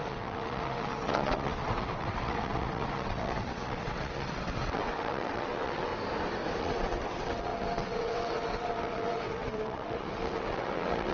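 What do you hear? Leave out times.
Hitachi Zaxis 350H crawler excavator working under load, its diesel engine and hydraulics running steadily with a whine that comes and goes.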